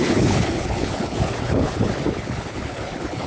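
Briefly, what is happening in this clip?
Sea surf washing over and around shoreline rocks, a steady rushing with rising and falling surges.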